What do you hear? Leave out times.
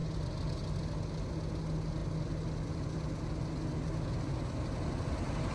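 Class 50 diesel locomotive 50008 'Thunderer', with its English Electric 16-cylinder engine, pulling slowly out of the station at low power rather than opening up.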